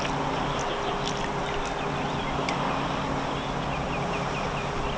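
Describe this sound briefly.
Boat motor humming steadily under heavy wind noise on the microphone, with a few light scattered clicks and a faint high chirping repeating in the background.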